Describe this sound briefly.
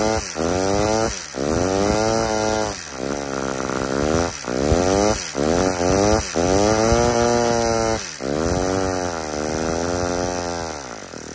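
Lego Technic pneumatic engine running on compressed air: a few short starts and clicks.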